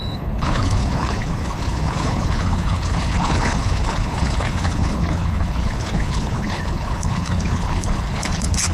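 Water sloshing and trickling against a kayak hull over a steady low rumble of wind on the microphone, with a few sharp ticks near the end.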